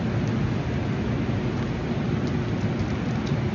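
Steady rushing hum of a laminar flow hood's blower pushing air through its HEPA filter, with a few faint clicks from handling the plastic bag.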